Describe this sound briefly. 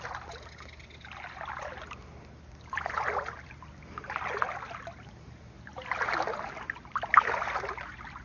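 Footsteps wading through shallow water.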